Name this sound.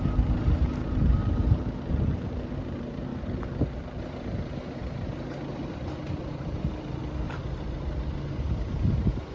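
wind noise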